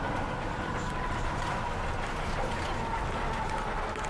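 Inside a moving bus's passenger cabin: the bus engine and road noise make a steady low rumble, with a faint whine that sinks slightly in pitch near the end.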